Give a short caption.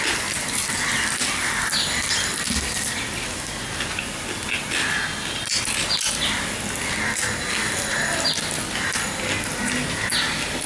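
Close-miked mouth sounds of a man eating ruti flatbread with mutton curry by hand: chewing with irregular wet smacks and clicks.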